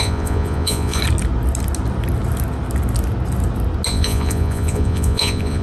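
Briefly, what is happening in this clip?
Chopsticks stirring battered fish fillet pieces in a ceramic bowl, tapping and scraping against the bowl in scattered clicks.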